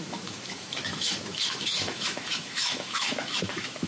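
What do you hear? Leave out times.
Labradoodle crunching a piece of apple.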